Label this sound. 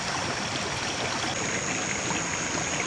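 stream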